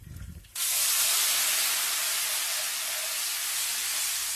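Water poured into a kadai of hot sesame-oil tempering bursts into a loud hissing sizzle about half a second in, after a brief low thud. The sizzle holds steady, easing slightly as the oil and water bubble together.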